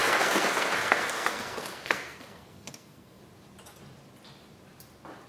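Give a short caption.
Audience applauding.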